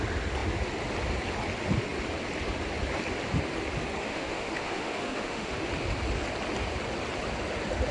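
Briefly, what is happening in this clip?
Steady rushing of flowing water, as of a stream, at an even level throughout.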